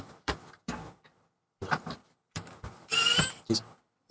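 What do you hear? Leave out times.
Precision screwdriver undoing the small heat-sink screws on a MacBook Pro logic board: a string of short separate clicks and scrapes.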